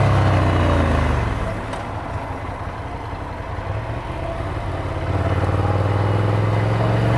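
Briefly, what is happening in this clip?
Ducati Scrambler 800's air-cooled L-twin through a Termignoni exhaust while riding: the revs climb through several gear changes.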